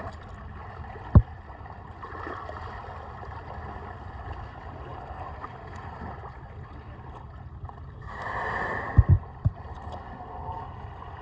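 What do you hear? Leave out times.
Water sloshing and gurgling against a small boat's hull as a grey whale moves alongside, over a steady low rumble.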